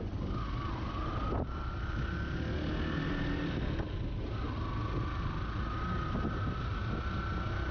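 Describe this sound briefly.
Motorcycle engine running under way, heard from the rider's seat.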